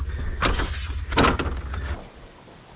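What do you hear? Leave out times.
Sharp clunks and knocks of a ladder against a corrugated steel roof, handled close to the microphone over a low rumble.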